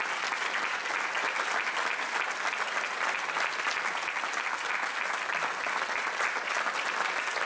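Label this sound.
applause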